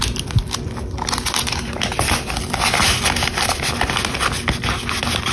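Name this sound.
plastic envelope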